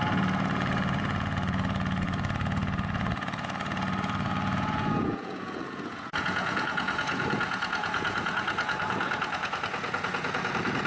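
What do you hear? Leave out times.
Kubota RT140 walking tractor's single-cylinder diesel running steadily while it pulls a loaded trailer.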